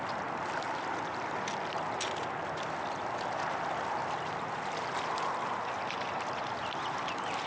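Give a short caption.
Water of the Tennessee River flowing in a steady rush, with small splashes and trickles scattered through it and a faint low hum underneath.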